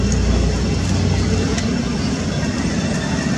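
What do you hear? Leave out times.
Steady low rumble with hiss, with no distinct events standing out.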